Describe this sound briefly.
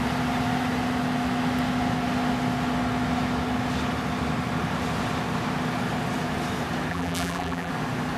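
Tugboat's diesel engine running at a steady drone as it passes close by, over the rush of water churned along its hull.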